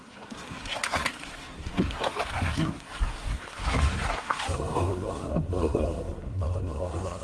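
Small knocks, clicks and water sounds from a fishing kayak on a lake as rod and landing net are handled, with a steadier hiss over the last few seconds.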